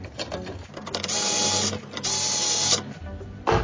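Small cordless electric screwdriver running in two short whirring bursts, each under a second, while screws are taken out of the amplifier's chassis. A single sharp knock follows near the end.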